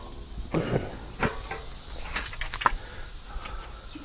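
Cast iron cooking grate being set down into an Akorn kamado grill: about five sharp metal clanks and clinks spread over a few seconds.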